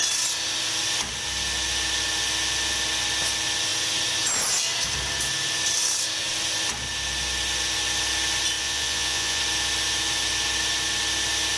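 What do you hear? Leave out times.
Industrial machine running steadily, with a constant hum made of several fixed tones over a strong hiss, and a few sharp knocks at irregular intervals.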